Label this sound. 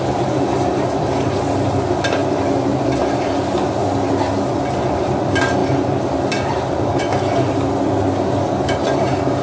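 stirring spoon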